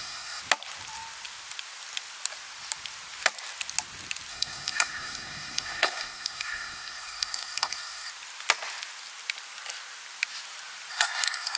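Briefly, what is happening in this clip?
Wooden maul knocking on an axe and wedges driven into the split of a green ash log.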